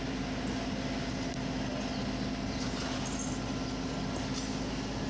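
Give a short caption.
Steady low mechanical hum over a continuous background rush.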